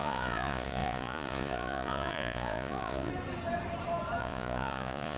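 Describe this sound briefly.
Indistinct chatter and calls from several people at once over a steady background din, with no single voice standing out.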